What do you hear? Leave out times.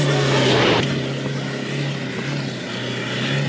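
A vehicle engine running steadily, a low drone with a hiss of noise above it and small rises and falls in level.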